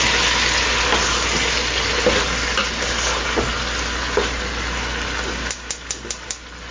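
Beef chunks sizzling as they sear in hot oil and butter in an enamel pot, with a wooden spoon scraping and knocking as the pieces are flipped. Near the end the sizzle eases and a quick run of about five sharp clicks sounds.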